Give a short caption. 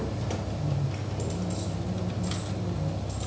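Steady low hum of room machinery under scattered light clicks and taps.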